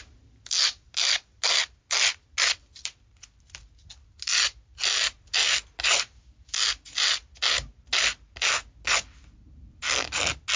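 Hand nail file rasping along the side of a clear Gel-X soft-gel nail tip in short separate strokes, about two a second, with a couple of brief pauses. The tip is being filed narrower to fit a narrow cuticle area.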